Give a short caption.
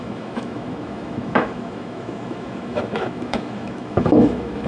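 Scattered sharp clinks and knocks of a metal spoon against a glass bowl and a wooden tray.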